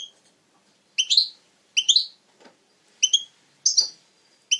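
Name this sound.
goldfinch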